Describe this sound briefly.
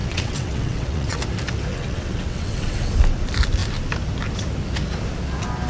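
A machete chopping and shaving the husk of a green coconut: a scattering of sharp, short cuts.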